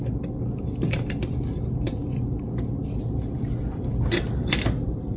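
Hand wrenches clicking and scraping on a metal fuel injector removal tool as it is turned onto the injector threads: scattered light metallic clicks, with the sharpest pair about four to four and a half seconds in, over a faint steady low hum.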